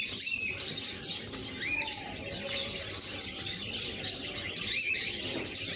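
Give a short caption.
Small birds chirping and twittering: a steady run of short, high, up-and-down calls.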